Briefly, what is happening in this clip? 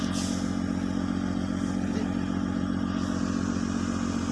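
An engine idling: a loud, steady low drone with a fast, even throb.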